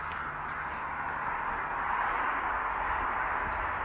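A steady rushing noise with no clear strokes or pitch, swelling slightly around the middle.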